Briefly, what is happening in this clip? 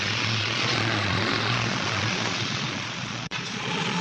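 A motor vehicle engine running steadily, a low hum under a broad rushing noise.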